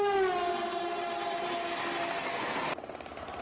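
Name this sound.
train horn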